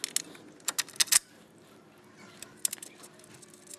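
Light, scattered metallic clicks and clinks of bolts and mounting hardware knocking against the steering rack and subframe as they are fitted by hand. A quick cluster comes in the first second and a half, then a few fainter ones.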